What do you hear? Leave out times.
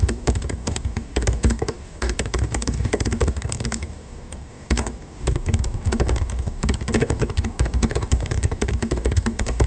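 Typing on a 14-inch MacBook Pro's built-in scissor-switch keyboard, picked up close by a clip-on microphone: quick runs of key clicks.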